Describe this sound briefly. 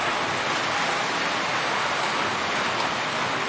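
Heavy rain falling steadily, a dense even hiss.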